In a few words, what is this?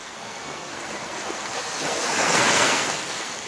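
sea waves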